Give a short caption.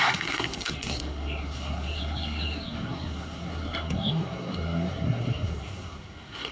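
Hand working moist potting soil around the trunks of a small tree planting in a tray.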